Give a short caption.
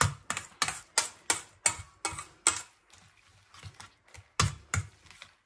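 Wire whisk beating eggs with chopped moringa leaves and onion in a stainless steel bowl.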